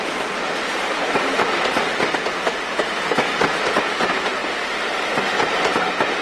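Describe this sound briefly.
A steam-hauled train running past.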